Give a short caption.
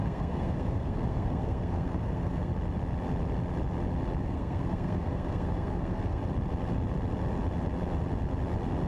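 Light aircraft's engine and propeller running steadily in flight, heard from a camera mounted on the wing, with wind rushing over the microphone.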